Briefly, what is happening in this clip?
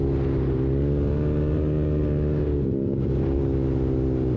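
Yamaha YFZ 450 sport quad's single-cylinder four-stroke engine running hard as it is ridden, the revs rising and falling with the throttle.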